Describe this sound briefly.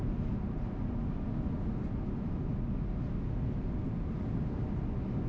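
Volvo B450R coach running at road speed: a steady low drone of engine and tyres.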